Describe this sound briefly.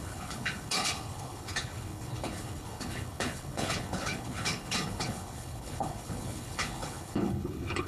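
Irregular clinks and knocks of hard objects being handled, several with a short ringing tone.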